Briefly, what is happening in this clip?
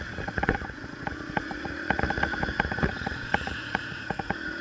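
Dirt bike engine running under way, heard from the rider's helmet camera.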